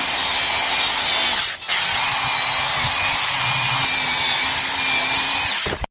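Metal-cutting band saw running and cutting through a steel plate: a steady hiss with a thin whine over it. It breaks off briefly about a third of the way in and cuts off suddenly near the end.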